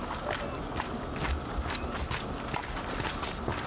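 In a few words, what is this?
footsteps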